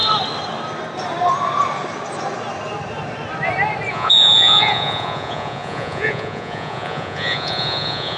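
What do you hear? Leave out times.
Wrestling-tournament arena ambience.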